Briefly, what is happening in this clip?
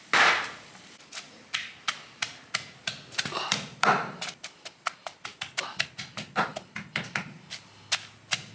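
Kitchen knife chopping on a cutting board: a few scattered knocks and clatters.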